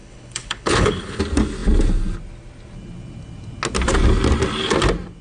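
Two bursts of mechanical clicking and whirring, the first about half a second in and the second about three and a half seconds in, each set off by sharp clicks.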